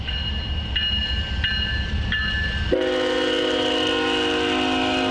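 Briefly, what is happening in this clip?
Five-chime Nathan K5HLL air horn on an approaching CSX diesel locomotive sounding the grade-crossing signal.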